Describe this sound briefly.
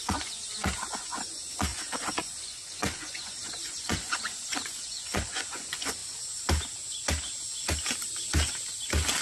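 A blade chopping at a palm fruit stalk in the crown of a palm tree.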